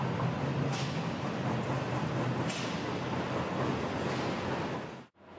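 Old-style intralogistics tugger train passing: a towing truck pulling a string of steel trolleys, giving a loud running noise with a steady low hum and a couple of clanks. This is the noisy system measured at about 78 to 79 decibels. About four and a half seconds in it cuts off abruptly, and the much quieter running of an E-Liner logistic train follows.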